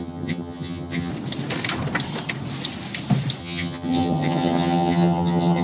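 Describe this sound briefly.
Car cabin noise while driving on a narrow country road: a steady low tyre and road rumble with scattered sharp ticks and clicks.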